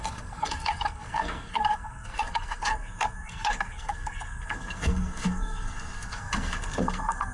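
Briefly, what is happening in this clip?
Irregular clicks and knocks of handling work, over a faint steady hum.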